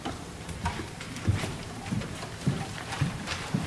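Soft footsteps on a wooden stage floor, irregular knocks about two a second.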